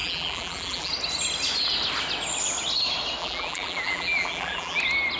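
Several songbirds singing and calling in woodland, faint: a mix of high chirps, a rapid trill and short whistled phrases over a soft background hiss.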